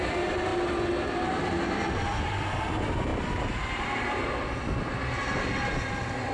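SBF Visa Break Dance flat ride running at speed, heard from a seat on board. A steady low rumble from the turning platform and cars, with a humming tone that drifts up and down in pitch.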